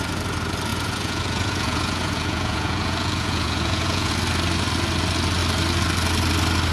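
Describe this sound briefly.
Engine of a Vogel&Noot Jet 3 Hydro walk-behind motor mower running steadily while it mows grass with its sickle bar.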